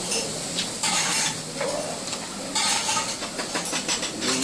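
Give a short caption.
A metal ladle clanking and scraping against a steel wok as a cook stir-fries, with irregular clinks and clatter of kitchen utensils.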